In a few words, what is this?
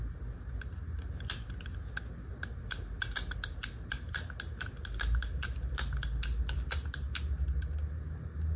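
pistol action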